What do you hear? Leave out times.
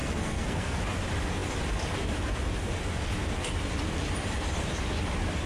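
Steady low rumble of a moving escalator and the underground metro station around it, with a faint click or two.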